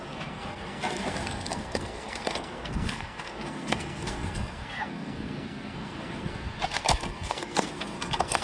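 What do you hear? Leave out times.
Goldline bullseye snakehead flopping on grass after being landed.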